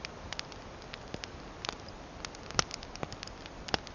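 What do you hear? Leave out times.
Small wood campfire crackling: irregular sharp snaps and ticks over a quiet background, with a faint high insect buzz now and then.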